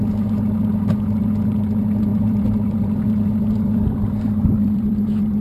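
Evinrude outboard motor idling steadily with a low, even hum.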